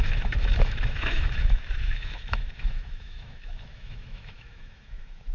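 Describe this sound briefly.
Downhill mountain bike running fast down a gravel trail: tyres crunching over gravel, the bike rattling with scattered sharp clicks, and wind rumbling on the microphone.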